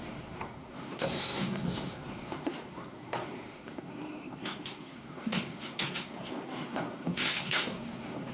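Kittens at play with a feather wand toy: scattered light scuffles, taps and rustling, with short rustling bursts about a second in and again about seven seconds in.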